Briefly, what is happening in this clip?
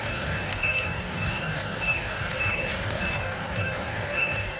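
HO scale model freight cars rolling along model track.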